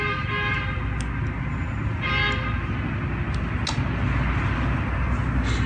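Short horn honks, two stretches near the start and about one and a half seconds in, over a steady low rumble like distant traffic. A couple of sharp clicks about half a second in and near the middle.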